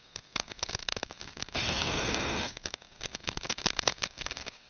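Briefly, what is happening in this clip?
Shop cleanup.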